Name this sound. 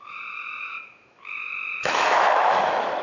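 revolver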